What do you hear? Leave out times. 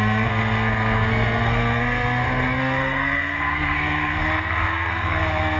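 Onboard sound of a BMW sportbike's engine at speed: its pitch falls and rises smoothly through the corners.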